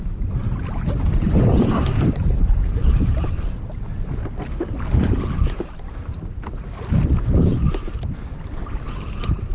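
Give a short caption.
Wind buffeting the microphone and water rushing and slapping against a plastic fishing kayak's hull in irregular loud surges while a hooked fish pulls the kayak along.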